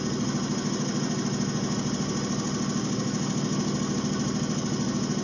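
Common-rail diesel pump test bench running steadily under test, its drive spinning a Bosch CP1 high-pressure fuel pump. The result is a loud, even machine hum that does not change.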